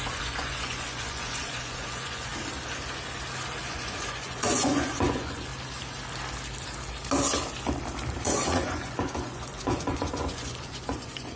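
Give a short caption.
Vegetables and ground coconut paste sizzle gently in a kadai as they are sautéed to cook off the raw coconut taste.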